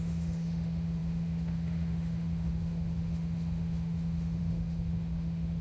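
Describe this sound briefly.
A steady low mechanical hum with a constant low drone.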